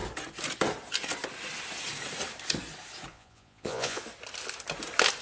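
Cardboard packaging being opened and handled: rustling, scraping and crinkling of cardboard, with a brief quiet gap a little past halfway.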